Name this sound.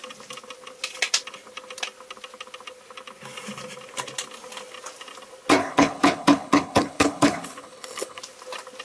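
clatter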